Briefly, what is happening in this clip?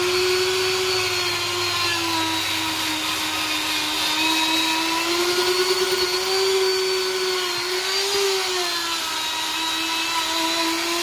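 Handheld die grinder with a small grinding stone buffing the inner liner of a car tyre, a steady high whine whose pitch dips briefly each time the stone is pressed harder into the rubber.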